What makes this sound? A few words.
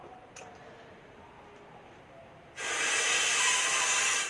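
beach ball inflation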